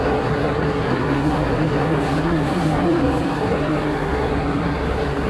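Mitsubishi Fuso Aero Star (QKG-MP38FK) city bus's diesel engine heard from inside the passenger cabin, running with a steady hum over road and cabin noise.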